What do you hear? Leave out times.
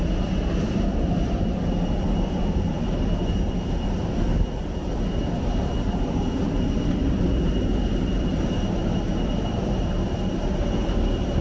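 Jet airliner cabin noise.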